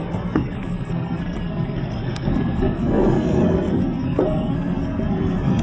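Niner 29er mountain bike riding a dirt trail, heard through its handlebar-mounted camera: a steady low rumble of tyres and frame. Two sharp knocks of the bike over bumps come about half a second and about four and a half seconds in.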